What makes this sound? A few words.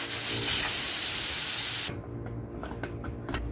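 pressure cooker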